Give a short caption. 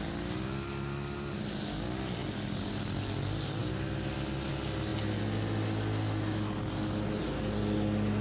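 Stihl FS 91 R string trimmer's engine running at cutting speed.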